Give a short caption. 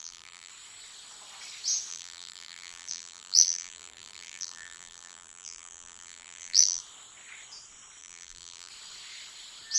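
Forest ambience: a steady high-pitched insect drone.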